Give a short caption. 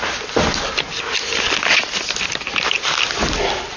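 Irregular knocks and rustling: footsteps on wooden floorboards in a small room, with clothing brushing against the handheld camera.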